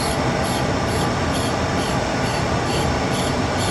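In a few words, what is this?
tool grinder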